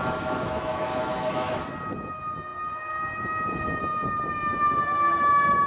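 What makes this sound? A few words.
fire engine siren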